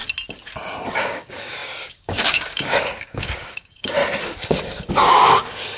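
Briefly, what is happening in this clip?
A person breathing hard in irregular, noisy breaths, with scuffing footsteps and handling knocks on a rocky cave floor.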